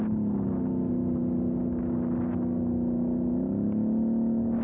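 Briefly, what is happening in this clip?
Can-Am XMR 1000 ATV's V-twin engine running at a steady cruising pitch.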